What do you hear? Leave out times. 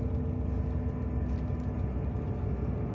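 Road vehicle driving at steady speed, heard from inside: a constant low rumble of engine and tyres, with a few engine tones drifting slowly up and down in pitch.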